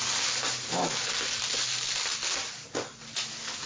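Plastic bubble-wrap packaging crinkling and rustling as it is torn open with the teeth and handled, with a sharp crack about two and a half seconds in.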